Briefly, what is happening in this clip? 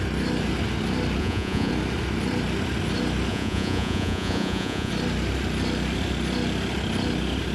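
A small engine running steadily, with an even drone and no pauses.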